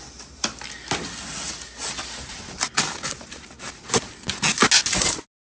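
Knife slitting the packing tape on a cardboard box, with scattered sharp ticks, scrapes and rustling of the cardboard flaps. The sound stops abruptly near the end.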